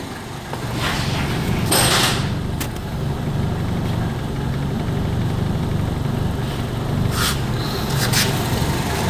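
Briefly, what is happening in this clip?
Carbureted car engine idling steadily at about 1,000 rpm, with a few short knocks and clicks over it.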